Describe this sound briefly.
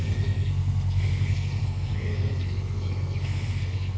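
A tractor's engine running steadily and slowly fading as it moves away, with birds chirping over it.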